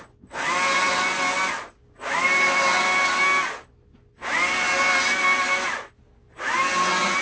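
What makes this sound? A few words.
power tool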